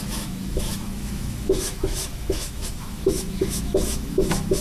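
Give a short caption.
Whiteboard marker drawing on a whiteboard.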